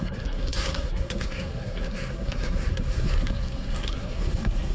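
Scattered small clicks and knocks of hands fitting parts back onto a benchtop spectrum analyzer during reassembly, over a steady low background hum.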